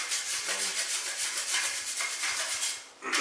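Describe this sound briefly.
Two metal drywall taping knives scraped against each other to wipe off joint compound.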